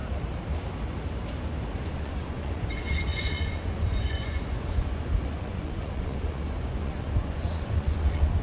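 Outdoor harbour ambience: a steady low rumble, with a brief high-pitched squeal about three seconds in and a few short gliding chirps near the end.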